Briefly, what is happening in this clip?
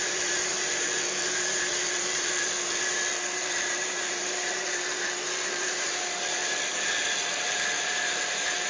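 Horizontal metal-cutting bandsaw running as it cuts metal.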